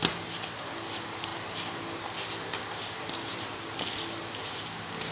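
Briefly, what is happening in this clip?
Vietnamese polymer banknotes being leafed through and fanned out by hand: a continuous run of short, crisp plastic crinkles and rustles.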